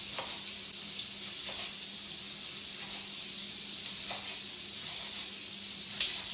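Prawns and tofu frying in pans with a steady sizzling hiss, while a knife chops red cabbage on a cutting board in a few scattered strokes; one sharp, louder knock about five and a half seconds in.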